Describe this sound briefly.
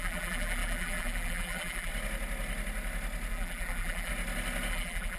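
Off-road buggy's engine running steadily under load while the buggy crawls over dirt, heard close up from inside the open cab.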